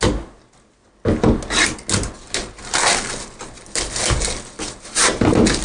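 Clear plastic shrink wrap being torn and stripped off a trading-card hobby box, crinkling and rasping. One short rip comes first, then a second later a continuous run of tearing and crinkling with several louder rips.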